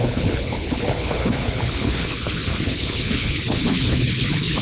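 A steady hiss that grows slowly louder, with a few faint clicks.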